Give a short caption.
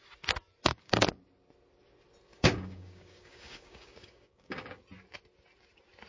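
Several sharp clicks and knocks.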